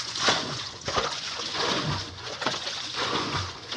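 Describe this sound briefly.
Shallow muddy water splashing and sloshing irregularly as it is stirred and scooped by hand over a fishing net.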